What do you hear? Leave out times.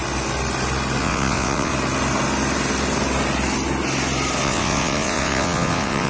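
New Holland Ghazi tractor's diesel engine running steadily under load as it hauls a trolley piled high with sugarcane.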